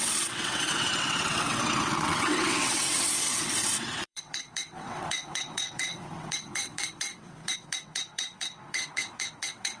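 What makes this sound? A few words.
cut-off saw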